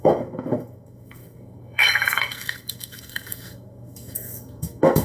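Salt and pepper grinders being handled over a bowl: a short rasping grind in the middle, with two sharp knocks as the mills are picked up and set down on a wooden tabletop.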